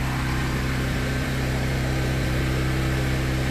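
Steady, constant-pitch machine hum with no change in speed or load.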